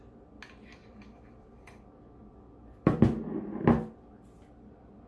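A spoon clicking and scraping against a glass mixing bowl of frosting, then a short, louder clatter of knocks about three seconds in as the glass bowl is set down on the countertop.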